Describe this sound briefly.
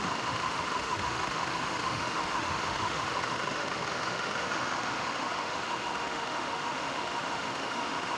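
2008 Nissan Navara D40's 2.5-litre four-cylinder turbo diesel running steadily with the bonnet open.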